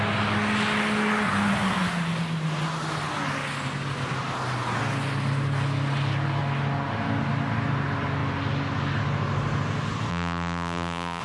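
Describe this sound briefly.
Cars driven at speed passing on a race track, engines running hard.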